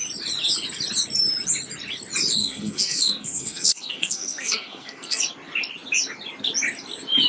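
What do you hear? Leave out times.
A flock of house sparrows chirping: many short, overlapping chirps that go on without a break.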